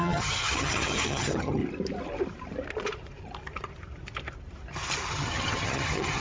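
Tap water running into a ceramic washbasin over hands being rinsed, with a steady splashing hiss that starts about four and a half seconds in. Before it come a few light clicks and handling noises at the sink.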